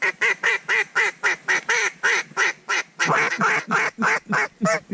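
Duck call blown in quacks: a quick, even run of about a dozen short quacks at roughly four a second, then louder, longer, lower quacks over the last two seconds.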